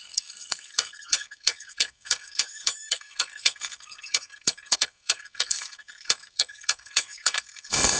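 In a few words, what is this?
drill press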